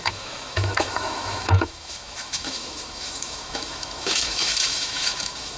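Close handling noises: a few sharp clicks and a knock, the loudest about one and a half seconds in, then a brief faint scratchy rustle near the end.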